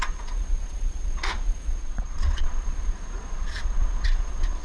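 Scattered sharp clicks and knocks from an aluminium ladder and the pool enclosure's aluminium frame being handled and climbed. The loudest knock comes about one and a half seconds in, over a steady low rumble.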